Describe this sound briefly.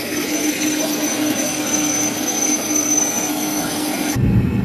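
Jet airliner engines running on the apron, a steady noise with a held whine.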